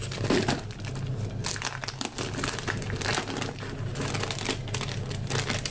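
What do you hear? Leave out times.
Clear plastic wrapping on a pack of leatherette sheets crinkling and rustling as it is handled, in irregular crackles throughout.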